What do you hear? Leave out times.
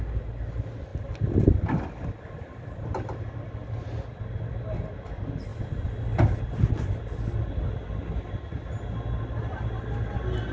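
Electric locomotive E68066 moving slowly on shunting duty, growing louder as it approaches.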